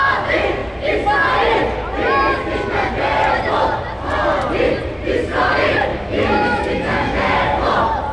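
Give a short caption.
A crowd of many voices shouting together, loud and coming in repeated surges.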